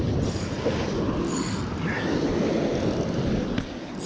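Sea waves washing and breaking against the rocks, with wind buffeting the microphone, a steady low rushing noise. One brief sharp click near the end.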